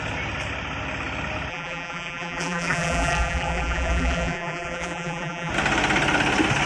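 Eicher 380 tractor's diesel engine running steadily at low revs, getting louder from about five and a half seconds in.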